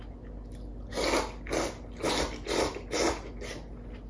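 Tsukemen noodles slurped from the dipping soup: a run of six short slurps about two a second, starting about a second in, the last one weaker.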